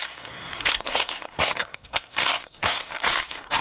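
A hand pressing and rubbing over a tar-stained gasifier fuel bag, making the bag material crinkle and rustle in an irregular string of short scratchy crackles.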